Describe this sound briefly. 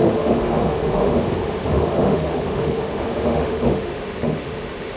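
Thunder.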